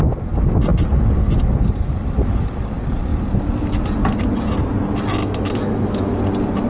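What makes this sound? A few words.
wind noise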